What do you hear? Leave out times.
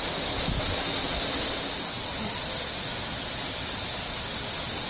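Steady noise of industrial plant equipment.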